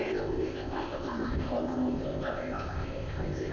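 People talking and chattering as they walk past, over a low background hum of a busy walkway.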